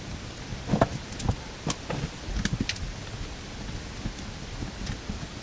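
Small clicks and taps of fingers handling and prying at the grille edge of a portable Bluetooth speaker's plastic and rubber casing, bunched between about one and three seconds in, then only a few faint ticks.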